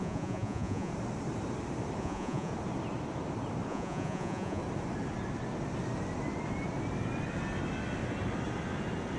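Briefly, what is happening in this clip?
Distant jet engines of an Airbus A321-211 (CFM56-5B turbofans) running at low power as the airliner taxis onto the runway, heard as a steady rush.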